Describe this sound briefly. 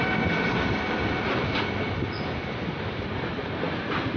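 Freight train passing close by.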